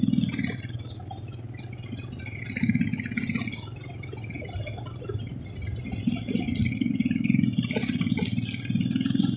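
Motorcycle riding over a rough dirt road: the engine runs with rattling and clatter from the bike, swelling in repeated surges.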